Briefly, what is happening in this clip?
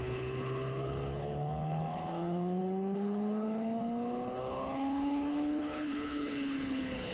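2006 Yamaha R6's inline-four engine at full race revs on track.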